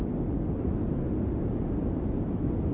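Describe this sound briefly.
Steady, deep rushing noise with no tone or rhythm, a calming background noise track.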